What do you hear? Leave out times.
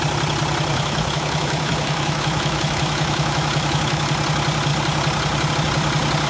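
Kenworth T680 heavy-truck diesel engine idling steadily, heard up close in the open engine bay. It is run just after a new EGR flex pipe has been fitted, to listen for exhaust leaks.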